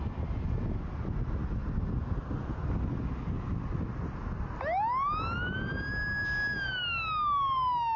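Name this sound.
siren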